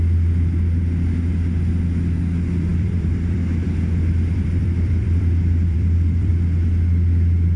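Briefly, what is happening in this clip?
Loud, steady low drone of a de Havilland Canada DHC-6 Twin Otter's twin turboprop engines and propellers in flight, heard from inside the cabin.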